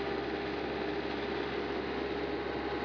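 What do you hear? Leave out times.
Beretta T46 drill rig running steadily under power, a constant hum over a dense mechanical din.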